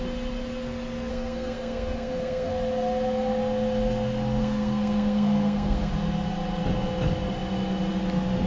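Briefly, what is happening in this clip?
Mitsubishi GTO VVVF inverter and traction motors of a Kintetsu 22000 series ACE electric train whining under power as the train accelerates.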